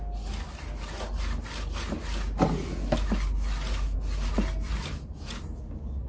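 A hand tool rubbing back and forth on wood in quick, even strokes, about three a second, over a steady low hum; the strokes die away near the end.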